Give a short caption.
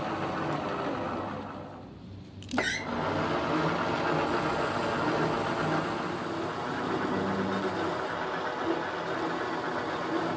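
Metal lathe running while its cutting tool turns down a metal shaft: a steady machine drone with a high cutting hiss that comes and goes.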